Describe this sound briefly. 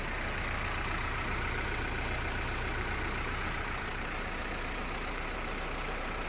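Diesel engine of a Bull backhoe loader running under load as the front loader lifts and carries a concrete pipe.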